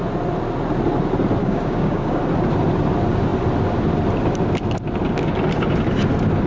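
Automatic car wash spraying water and soap foam over a car, heard from inside the cabin as a steady loud rush. A few short clicks come between about four and six seconds in.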